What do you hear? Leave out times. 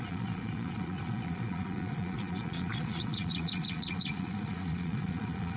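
Forest ambience: a steady high-pitched insect drone.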